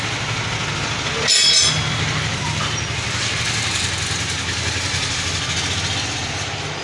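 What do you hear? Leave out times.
Steady low background rumble, with sharp metallic clicks.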